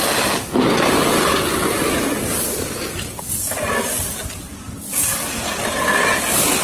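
Twig brooms and a grain rake sweeping and pushing drying rice grain across concrete: a rustling, scraping hiss in strokes, with one louder stroke about half a second in.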